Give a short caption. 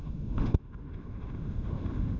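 Mountain bike rolling fast down a dirt singletrack: wind rumble on the microphone over the rattle of tyres and bike on the trail, with a few sharp knocks from bumps.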